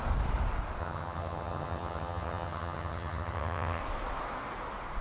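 Renault articulated lorry's diesel engine and tyres as it drives past round a roundabout and pulls away, a steady low rumble and road noise, loudest at first and easing a little as it moves off.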